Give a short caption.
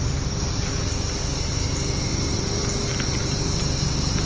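Steady high-pitched chorus of crickets or other night insects over a low steady hum, with faint scattered clicks and scratches.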